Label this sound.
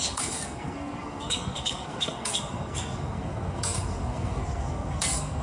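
fencing swords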